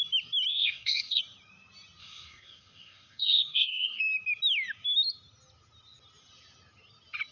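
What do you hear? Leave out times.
Oriental magpie-robin (kacer) singing.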